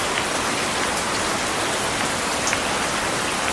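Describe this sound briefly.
Steady rain: an even hiss of falling rain with a few faint scattered drop ticks.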